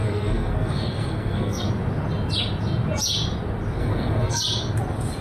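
Sparrows and an Indian parrot chirping while feeding, with three loud, short, downward-sweeping calls about two and a half, three and four and a half seconds in, over fainter chirps and a steady low background noise.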